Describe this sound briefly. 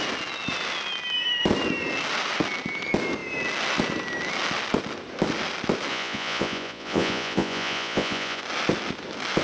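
Aerial firework shells bursting in quick succession: many sharp bangs over a dense crackle.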